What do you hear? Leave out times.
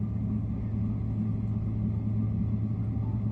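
Steady low rumble and hum in the cabin of a Boeing 777-300ER as it taxis after landing, from its engines at idle and its wheels rolling on the taxiway.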